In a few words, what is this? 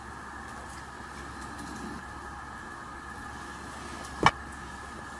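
room hum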